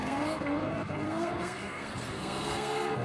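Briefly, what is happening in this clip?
Tuned 700 hp Nissan Skyline R32 GT-R engine revving hard, its pitch rising and falling again and again as the car drifts, with tyres skidding on wet tarmac.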